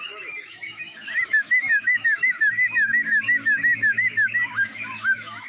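Several caged crucukan (sooty-headed bulbuls) singing together in a rapid, unbroken string of short whistled notes that rise and fall, the non-stop 'ropel' singing judged at bird contests. The notes get louder about a second in, and a low steady hum runs underneath from about halfway.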